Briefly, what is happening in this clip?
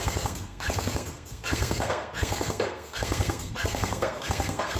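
Specna Arms JA09 AK airsoft electric gun firing on full auto, a rapid popping from its battery-driven gearbox. It fires several short bursts.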